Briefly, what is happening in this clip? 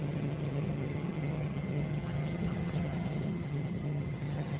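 Motorcycle engine running steadily at low road speed, heard from the rider's own bike as a continuous low rumble with a thin steady high tone over it.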